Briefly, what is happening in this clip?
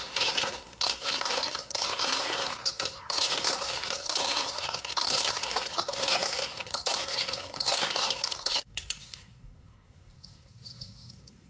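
Raw freshwater Asian clams being tossed with a metal spoon in a stainless-steel bowl, the shells clattering against each other and against the bowl in dense rattling runs.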